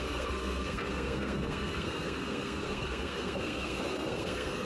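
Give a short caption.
Kobelco SK200 hydraulic excavator running steadily while digging, its diesel engine droning with a higher whine over it.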